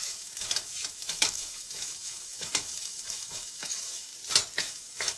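Potato and paneer stuffing sizzling in oil in a non-stick pan while a wooden spatula stirs and mashes it, with several sharp knocks of the spatula against the pan.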